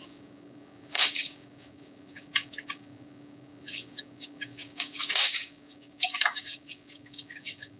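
Small clicks and crackles of slime and makeup being handled, with two sharp clicks, one about half a second in and a louder one past halfway.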